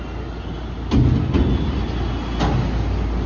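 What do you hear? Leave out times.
Scattered hand claps trailing off.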